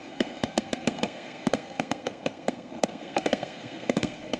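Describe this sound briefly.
Fireworks display.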